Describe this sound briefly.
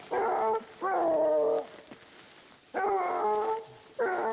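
A pack of Basset bleu hounds baying while hunting.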